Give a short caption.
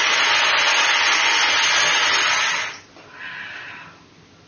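Air blown by mouth into the valve of an inflatable vinyl paddling pool.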